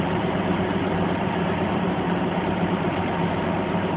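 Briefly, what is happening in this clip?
Crane engine running steadily: a constant, unchanging drone with a few steady tones in it.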